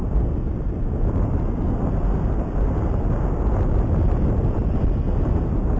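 Wind buffeting the microphone: a loud, steady low rumble with no engine or motor tone standing out.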